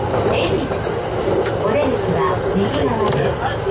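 E231 series electric train running, its steady rolling rumble heard from inside the cab, under the voice of a recorded onboard announcement.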